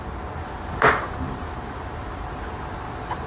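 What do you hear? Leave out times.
Makeup items handled on a table.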